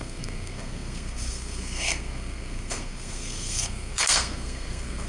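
Kitchen knife scraping as it cuts through crescent-roll dough on a plastic cutting board, with one sharp clack just after four seconds in.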